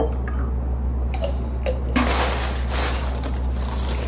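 A light sheet of material rustling and crinkling close to the microphone for about two seconds in the second half, after a few light clicks, over a steady low room hum.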